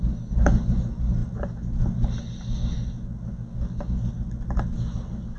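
A few light clicks and taps, like small parts or tools being handled, over a steady low hum.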